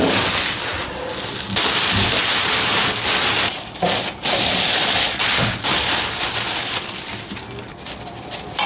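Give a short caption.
Kitchen food-preparation sounds: utensils, bowls and food being handled, with scattered knocks.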